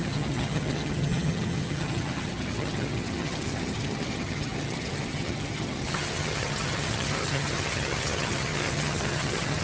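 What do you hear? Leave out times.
Steady rain falling in a thunderstorm.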